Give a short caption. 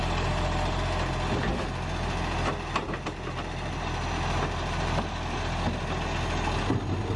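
Side-loader garbage truck's diesel engine running steadily while the hydraulic arm lifts and empties green-waste wheelie bins, with sharp knocks and clatter of the bins and arm.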